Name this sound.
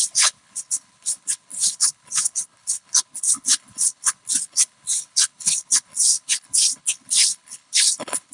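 trading cards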